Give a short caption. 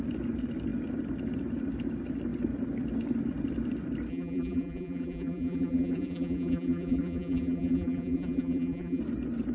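Tough Mama NTMJK18-G 1.8 L glass electric kettle at a rolling boil, its water bubbling with a steady low sound.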